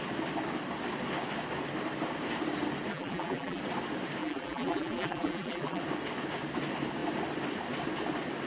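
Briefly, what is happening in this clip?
Steady rain falling on rooftops outside a window: an even hiss with scattered faint drop ticks, and no thunderclap.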